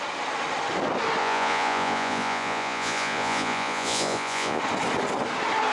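Queensland Rail suburban electric train running past along the platform: a steady rumble and rush of wheels on rail, with a run of sharp clicks from the wheels over rail joints about halfway through.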